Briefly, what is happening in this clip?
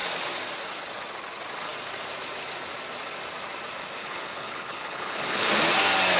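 2018 Haval H2's 1.5-litre turbocharged four-cylinder petrol engine starting, with a brief flare that settles into a steady idle.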